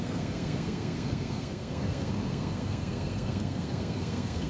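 Steady low rumble of a jet airliner's engines and airflow heard from inside the passenger cabin during the descent to land.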